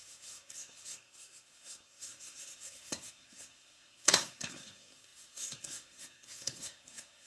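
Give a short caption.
Irregular metallic clicks, knocks and clatter from a computer power supply being taken apart by hand: the sheet-steel case and circuit board being handled and knocked, and a screwdriver working the screws.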